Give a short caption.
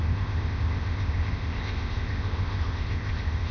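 A GE AC4400CWM diesel locomotive, the rear distributed-power unit pushing at the tail of a freight train, running past with a steady low engine drone.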